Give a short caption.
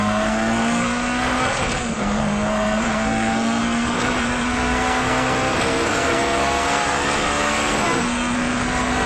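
Ferrari 430 GT race car's V8 heard from onboard, pulling hard with the pitch climbing and stepping down at a couple of upshifts. Later it lifts, with short throttle blips on the downshifts for braking.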